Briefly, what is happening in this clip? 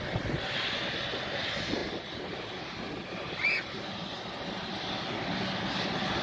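Twin jet engines of a Boeing 777 running at low power as the airliner rolls slowly along the runway, a steady jet hiss and whine.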